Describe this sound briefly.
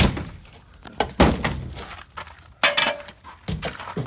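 Aluminum RV siding being pried off with a hand pry tool: about seven sharp, irregular metallic cracks and clanks as rusted staples pop free and the thin aluminum panel flexes and rattles.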